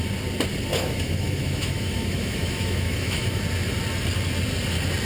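C-17 transport aircraft running on the ground, a steady low drone with a high hiss heard inside its cargo hold. A few sharp knocks come in the first few seconds.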